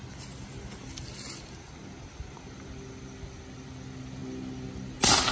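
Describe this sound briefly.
Suppressed KelTec CP-33 .22 LR pistol firing three sharp shots.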